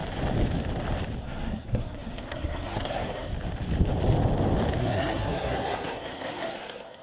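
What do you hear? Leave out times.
Wind buffeting an action camera's microphone while skiing downhill, mixed with the scrape and crackle of skis carving over packed snow, in uneven surges.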